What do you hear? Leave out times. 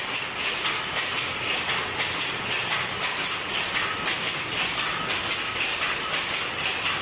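Jacquard power looms running and weaving saree silk: a loud, fast, steady mechanical clatter with a hiss over it.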